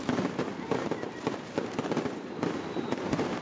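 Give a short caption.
Aerial fireworks exploding in a rapid, unbroken barrage of bangs and crackles.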